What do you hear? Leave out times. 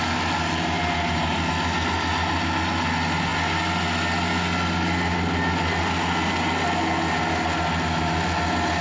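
Kubota B2710 compact tractor's three-cylinder diesel running steadily under load as it drives across a lawn with its 72-inch belly mower deck down.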